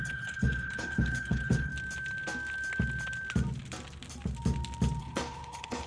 Arkhangelsk Region, Russia - Festival TAYBOLA live drums + big fire
open air festival TAYBOLA: live drums + big fire
Recorded on Rode NTG-2 + Zoom H4n.
фестиваль ТАЙБОЛА: живые барабаны и большой костер, на берегу моря
Arkhangelsk Oblast, Russia, 20 July, ~03:00